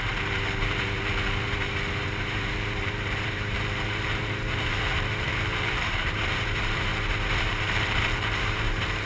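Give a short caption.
Sport motorcycle engine pulling through the gears.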